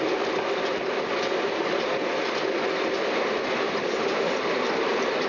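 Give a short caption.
Historic passenger train running on the line, heard from the open end platform of a coach: a steady, even rumble of wheels on the track, with the occasional faint knock.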